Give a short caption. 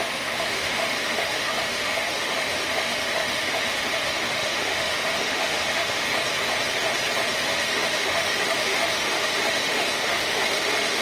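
Bachmann large-scale Emily model locomotive running on roller stands, its electric motor and gearing whirring as the driving wheels spin. It grows slowly louder as the track voltage is turned up from about 10 to 15 volts.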